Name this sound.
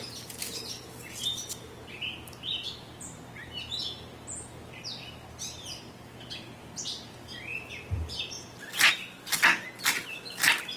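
knife chopping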